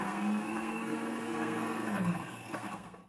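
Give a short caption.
Electric mixer grinder with a small steel chutney jar grinding beetroot pieces in water. A few knocks as the jar is set in place.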